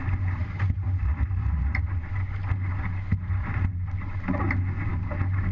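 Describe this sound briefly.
Wind buffeting the microphone and water rushing and slapping along the hull of an MC-Scow sailboat heeled over and sailing upwind through chop.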